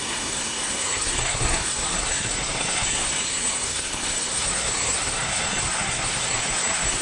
radiostorm, statics 133.6823MHz, Nooelec SDR + upconverter
This is part of a series of recordings, shifting to another frequency spectrum. Found structures, mainly old cattle fences and unused telephone lines are used as long wire antennas wit a HF balun and a NESDR SMArt SDR + Ham It Up Nano HF/MF/NF upconverter.